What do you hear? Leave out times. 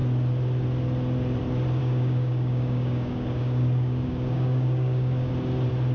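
Beechcraft Baron's twin piston engines and propellers droning steadily, heard from inside the cockpit: a strong, even low hum over a rush of noise.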